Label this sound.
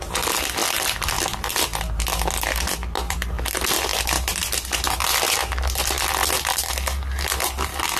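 plastic bag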